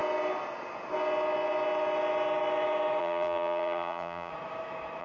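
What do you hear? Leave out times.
Model diesel locomotive's Proto-Sound 3 horn, played through the engine's onboard speaker.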